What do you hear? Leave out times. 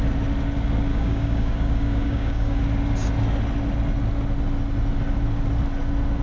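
Bobcat E42 mini excavator's diesel engine running steadily at working speed.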